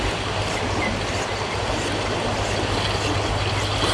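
Steady rush of a small creek's flowing water.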